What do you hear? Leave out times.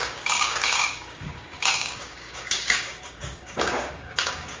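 Marbles clicking and rattling down a plastic marble run, rolling along the rails and spiral tracks with irregular sharp clicks.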